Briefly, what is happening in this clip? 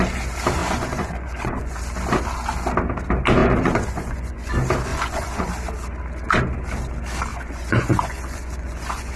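Plastic-gloved hand mixing marinated pork in a glass bowl: wet rubbing with irregular knocks and clicks against the glass.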